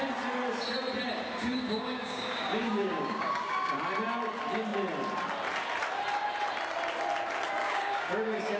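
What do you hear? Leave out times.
Basketball dribbled on a hardwood gym floor during play, with the crowd's voices and shouts carrying through the gymnasium.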